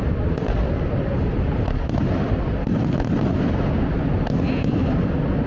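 Aerial fireworks shells bursting in a continuous low rumble of booms, with sharp cracks every second or so.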